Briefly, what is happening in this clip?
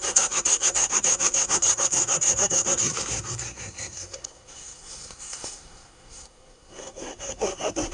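Hand saw cutting through upright wooden wall posts to level their tops, in fast back-and-forth strokes. The sawing comes in several long bouts broken by short pauses.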